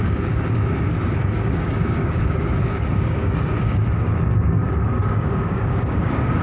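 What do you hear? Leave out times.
Steady car engine and road noise heard from inside the cabin while driving: a constant low hum with a faint steady whine above it.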